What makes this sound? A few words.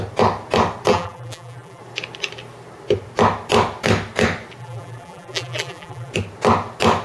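mallet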